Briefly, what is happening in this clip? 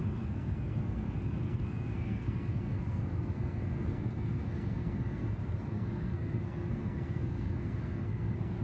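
An N700A-series Shinkansen train running, heard from inside the passenger car as a steady deep rumble and hum.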